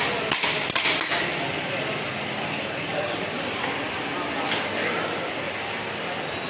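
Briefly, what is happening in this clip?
A large heavy knife chopping fish on a thick wooden chopping block.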